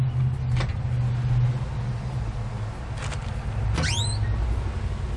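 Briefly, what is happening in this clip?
Latches clicking and the steel doors of a large cabinet smoker swinging open.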